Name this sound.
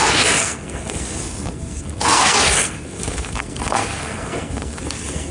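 crumbling sand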